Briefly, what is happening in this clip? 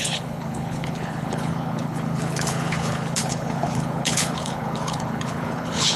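A dog panting and snapping in short hissy bursts, with a few sharp clicks, over a steady low hum.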